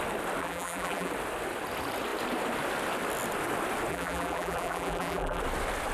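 Sea water washing and swirling over the rocks at the foot of a shore ledge: a steady rushing wash of surf.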